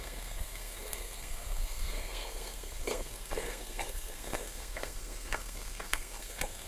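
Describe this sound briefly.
Thin slices of beef sizzling on a small grill pan over a mini brazier's flame, with frequent irregular crackling pops from the fat. Chewing is heard at times.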